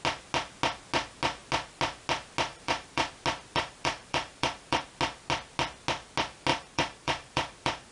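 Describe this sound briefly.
Half-bridge solid-state Tesla coil firing short bursts with long off-times from its interrupter.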